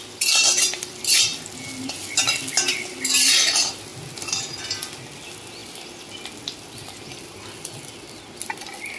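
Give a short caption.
A flat metal spatula scraping and stirring in a wok, with irregular loud scrapes and clatters over a steady sizzle of frying oil.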